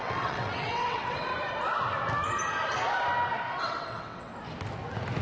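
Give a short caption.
Basketball game sounds in a large gym: a ball bouncing on the hardwood court under indistinct voices of players, bench and spectators, echoing in the hall.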